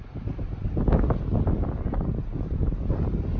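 Strong wind gusting across the microphone: a loud, uneven rumble, heaviest in the low end.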